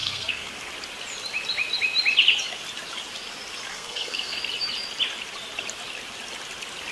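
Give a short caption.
Songbirds singing over the steady rush of a river.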